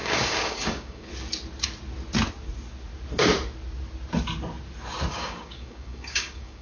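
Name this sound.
water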